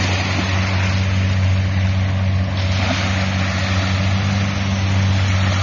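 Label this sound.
ocean waves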